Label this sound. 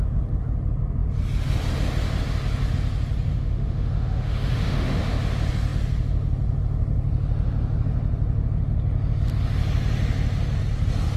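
wind and water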